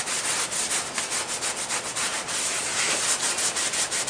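A rag wetted with denatured alcohol rubbed quickly back and forth over the face of a new brake rotor, wiping off its anti-corrosive coating: a steady run of short scrubbing strokes, several a second.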